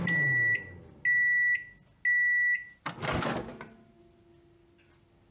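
Microwave oven finishing its cycle: the running hum winds down, three high beeps signal that the timer has run out, and the door latch pops open with a clunk. A faint steady hum follows.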